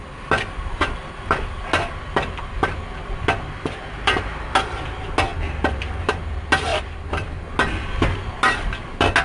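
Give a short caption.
Metal spatula striking and scraping against a metal wok while stir-frying meat.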